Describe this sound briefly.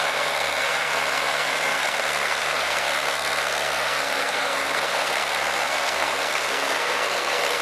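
LKT 80 forestry skidder's diesel engine running steadily at low revs, with no change in speed.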